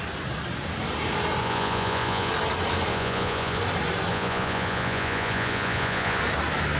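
Motor-vehicle traffic with a steady low engine rumble that grows louder toward the end as a vehicle comes close. The sound cuts off abruptly to silence just before the end.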